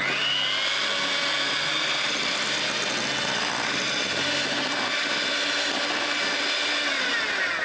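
Electric hand mixer beating whipping cream and cream cheese: the motor's whine rises as it starts, runs steadily at high speed, then winds down near the end.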